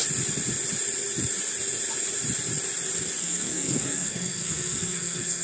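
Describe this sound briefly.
Industrial single-needle sewing machine running steadily, a high motor whine with stitching chatter as fabric is fed under the needle.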